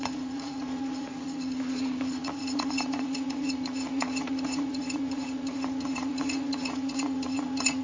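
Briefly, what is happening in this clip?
A steady low hum at one pitch throughout.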